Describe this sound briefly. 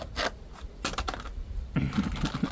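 Goffin's cockatoo pushing a small plastic plant pot about on stone paving with its beak: irregular clicks, knocks and scrapes of plastic on stone.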